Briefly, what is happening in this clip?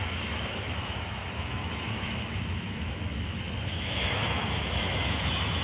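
Airbus A300 freighter's twin jet engines at takeoff power during the takeoff roll.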